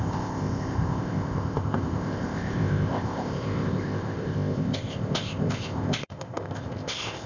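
Brown wrapping paper crinkling in short rustles as it is folded around portions of fried rice, mostly in the last few seconds. Underneath, a steady low engine-like rumble and background voices.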